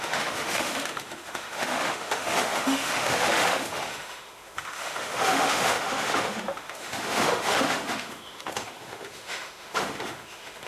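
Plastic bottle traps rattling and a woven plastic sack rustling as the bottles are packed into it, in several bursts, with one sharp click near the end.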